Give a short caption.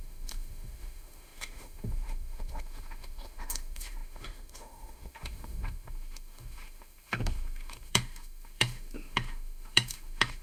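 Close-miked chewing of chewy Korean rice cakes (tteokbokki) in a cheesy, spicy sauce, with many sharp wet mouth clicks at an irregular pace.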